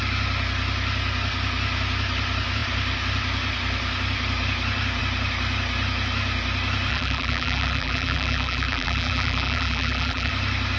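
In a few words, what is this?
motorcycle engine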